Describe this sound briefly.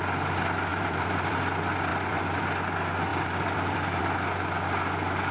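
Truck-mounted borewell drilling rig running steadily, its engine and air compressor making a loud constant drone.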